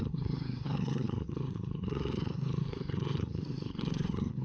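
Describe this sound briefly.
Bengal cat purring while being stroked on the head.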